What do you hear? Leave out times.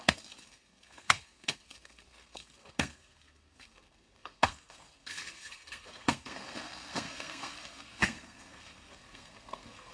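Sledgehammer blows cracking large lumps of coke: a run of sharp, clinking impacts with pieces breaking apart.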